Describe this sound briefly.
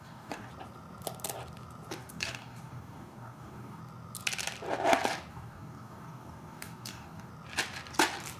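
Thin clear plastic wrapper around instant-noodle seasoning packets crinkling as it is handled and pulled open.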